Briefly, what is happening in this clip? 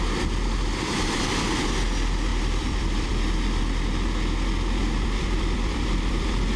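Fairchild J44 turbojet engine running at a steady speed: a loud, even rushing noise with no change in speed.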